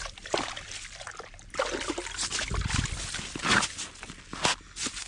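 An arctic char, just pulled out through an ice-fishing hole, thrashes and splashes in the wet slush on the ice while it is grabbed by hand. There are irregular wet slaps and scrapes, and a dull thump about two and a half seconds in.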